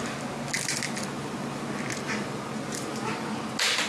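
A few quick light clicks about a second in, then one sharp, loud click near the end.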